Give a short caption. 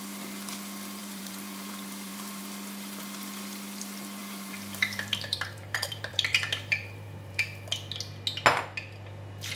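Bitter gourd slices deep-frying in hot oil with a steady sizzle.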